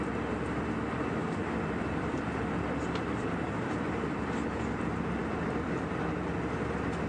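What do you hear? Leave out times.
Steady cabin noise of a jet airliner in cruise: the even rush of engines and airflow with a low hum under it.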